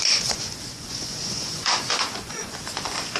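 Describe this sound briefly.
Pencil scratching on paper in repeated strokes, heard close up, with many sharp taps and knocks scattered through.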